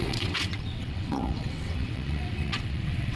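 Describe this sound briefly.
A few light clinks and taps of small steel utensils, a bowl of oil and a papad-press plate, being handled over a steady low rumble.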